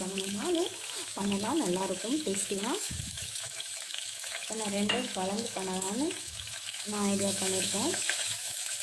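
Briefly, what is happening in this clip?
A metal wire whisk stirring round and round a steel bowl of hot liquid, scraping the bowl with a repeating rhythm of strokes over a steady sizzle.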